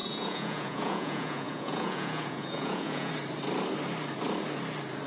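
Freshly rebuilt Hero Super Splendor 125 cc single-cylinder four-stroke engine, just tuned at the carburettor, revved with about five quick throttle blips, roughly one a second, dropping back between each.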